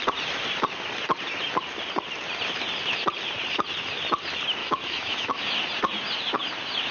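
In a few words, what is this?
chicks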